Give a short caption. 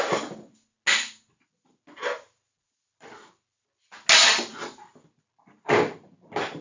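CCM Heat street hockey stick taking shots.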